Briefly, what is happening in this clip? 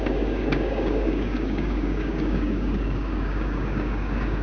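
Small electric motor of a model Sentinel shunting locomotive whirring steadily as it runs along the track, pulling a short train of wagons, with the odd sharp click from the wheels on the rails.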